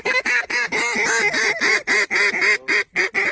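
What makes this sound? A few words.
duck call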